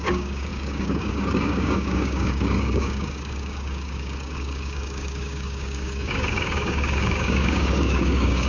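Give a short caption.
Diesel engines of a Hyundai wheeled excavator and a Massey Ferguson 260 tractor running steadily.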